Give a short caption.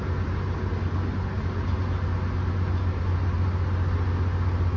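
Volvo D10A-285 diesel engine of a Volvo Super Olympian double-decker bus running steadily as the bus drives along, heard from inside the bus over road noise.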